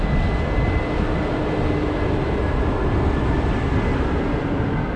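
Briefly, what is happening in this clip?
Case IH 8250 combine harvesters running steadily.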